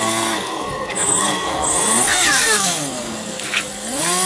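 Homemade model aeroplane's propeller motor running. About halfway it revs up sharply, winds down over a second and a half, then revs up again near the end and holds a steady, higher pitch.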